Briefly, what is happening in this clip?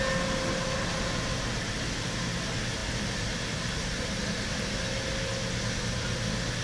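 Steady running noise of an intercity train at speed, heard from inside the passenger coach coupled behind a DB Class 101 electric locomotive: an even rumble and hiss of wheels and air. Faint steady tones from the locomotive's Adtranz/ABB Micas-S GTO traction inverter sound over it.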